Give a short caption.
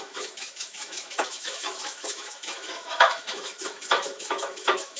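An old hand oiler's metal can and small parts clinking and knocking as they are handled, with a brush scrubbing the can in a basin of water. Several sharp clinks stand out.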